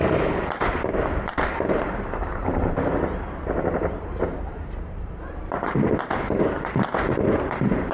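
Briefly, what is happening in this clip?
Heavy automatic gunfire in rapid bursts mixed with single shots, sounding across an armed tribal clash, with short lulls between volleys.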